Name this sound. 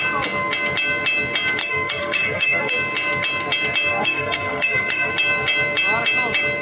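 crossing bell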